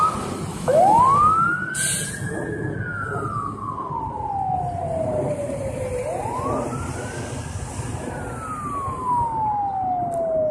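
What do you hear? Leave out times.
Fire engine siren starting with a few quick short whoops.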